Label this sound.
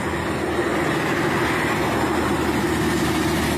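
truck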